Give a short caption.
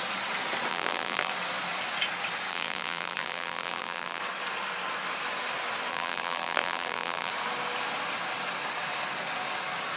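Model railway train running on the track.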